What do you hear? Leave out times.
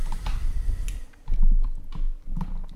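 A cardboard shipping case being opened: a utility knife slits the packing tape and cardboard flaps rustle. Shrink-wrapped boxes are lifted out and set down with irregular light knocks.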